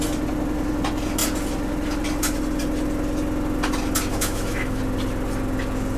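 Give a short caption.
Steady engine hum of a route bus heard from inside the cabin, with a constant low tone.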